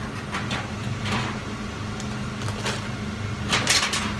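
Scattered light knocks and clatter of kitchen items being handled at the stove, with a quick cluster of knocks near the end, over a steady low hum.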